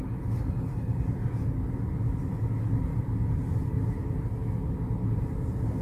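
Empty freight flatcars rolling past on the rails, their steel wheels giving a steady low rumble.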